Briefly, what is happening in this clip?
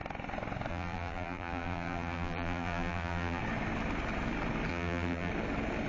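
Helicopter coming in to land and settling on the pad.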